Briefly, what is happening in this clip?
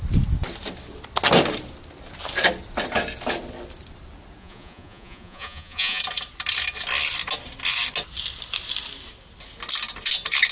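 Hand tools undoing bolts on a motorcycle frame: a ratchet wrench clicking in short runs, with metal clinks of spanners and parts and a few dull knocks.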